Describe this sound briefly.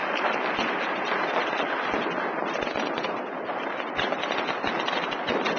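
Fireworks going off all around without a break.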